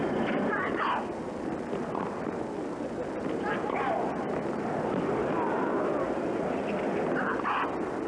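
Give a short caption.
Tennis ball struck by rackets in rallies, a series of sharp pops.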